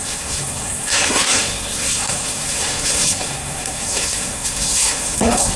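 Light handling noises as a RAM stick is picked up and moved over a motherboard: a soft rustle about a second in, a brief tick just after two seconds, and two sharper knocks near the end, over a steady background hiss.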